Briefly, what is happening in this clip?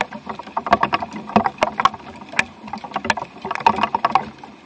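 Thunderstorm rain falling, with many sharp drops tapping and ticking close to the microphone over a steady hiss of rain.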